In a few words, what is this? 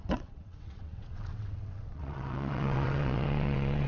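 vehicle engine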